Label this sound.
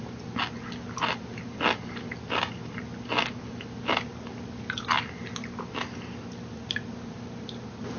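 chewing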